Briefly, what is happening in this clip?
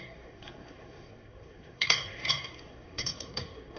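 Large crescent wrench clinking against the nut of a concrete anchor bolt as it is turned and re-seated stroke by stroke, tightening the nut to draw the anchor up and set it in the floor. About ten sharp metallic clinks come at irregular intervals.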